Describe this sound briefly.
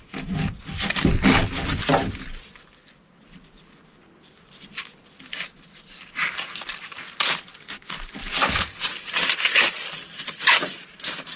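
Fresh ears of corn being husked by hand.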